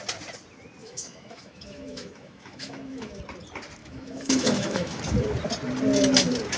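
Domestic pigeons cooing: a string of short, low coos repeated about every half second, growing louder about four and a half seconds in, with scattered faint clicks.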